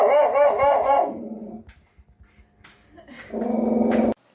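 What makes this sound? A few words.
dog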